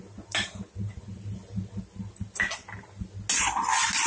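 Cumin seeds spluttering in hot oil in an iron kadhai: two sharp clicks about two seconds apart, then about a second of a metal spoon scraping and stirring the sizzling seeds in the pan near the end.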